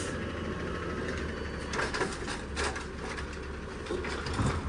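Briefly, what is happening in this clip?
Peterbilt 320 automated side-loader garbage truck with its natural-gas engine running as it works the curb, its side arm grabbing and dumping recycling carts with repeated clacks and bangs.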